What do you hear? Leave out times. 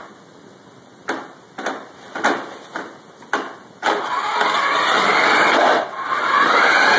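Small electric motors of a self-driving, Arduino-controlled RC car chassis. First a string of short clicks and buzzes as the motors are switched on and off in quick succession, which the owner puts down to the left-turn and right-turn programming fighting each other and toggling the turn motor.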